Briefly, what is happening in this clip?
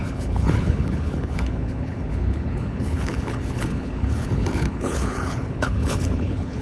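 Handling of a flatbed trailer's tarp and bungee cords: a few light clicks and scrapes over a faint steady hum.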